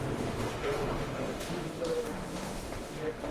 Kiautschoustraße, Berlin, Duitsland - A minute before entering Restaurant Fünf & Sechzig
Zoom H6 - XY mic 120°
Beautiful weather
Deutschland, 6 April